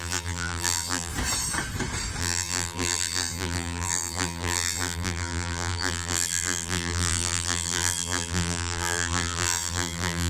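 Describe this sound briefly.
Freight train of open gondola wagons rolling past close by: a steady rumble of wheels on rail with rapid clicking over the rail joints and now and then a high wheel squeal.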